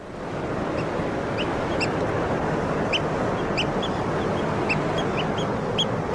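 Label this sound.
surf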